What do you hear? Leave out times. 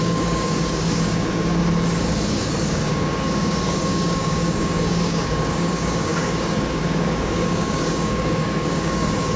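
Keihan electric commuter train rolling slowly along the platform and coming to a stand, with a steady high whine and a low hum from its onboard equipment.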